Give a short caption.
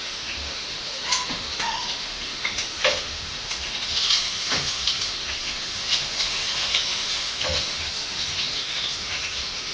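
Potato chips deep-frying in a wok of hot oil.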